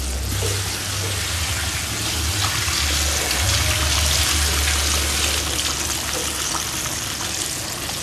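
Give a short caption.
Flour-coated chicken pieces deep-frying in a wok of hot oil, still cooking through: a steady, even sizzle.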